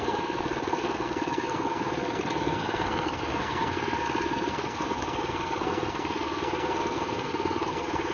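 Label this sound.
mower engine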